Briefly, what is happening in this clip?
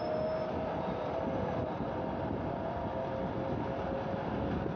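Tram trailer (ZET type 701) rolling on the rails with a steady rumble.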